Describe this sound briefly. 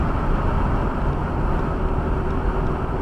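Steady drone of a car driving at about 70 km/h, heard inside the cabin: engine and tyres on asphalt.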